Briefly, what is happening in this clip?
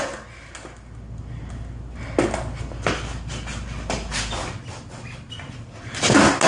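Skateboard on a concrete floor.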